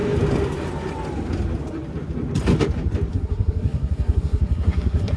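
A small vehicle engine running with a fast, even throb, after a couple of seconds of louder rumbling noise that fades out.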